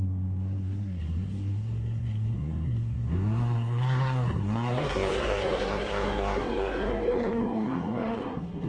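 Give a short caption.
Formula Offroad car engines revving hard under full throttle. The pitch sweeps up and down while the car climbs the sand hill.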